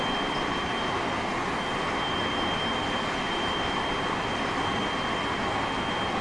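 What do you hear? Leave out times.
JR West 223 series 5000-subseries electric multiple unit with Mitsubishi IGBT inverter drive, running at a steady speed and heard from inside the passenger car: an even rolling rumble and rail noise with a thin, steady high tone throughout.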